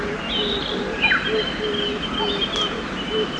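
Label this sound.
songbird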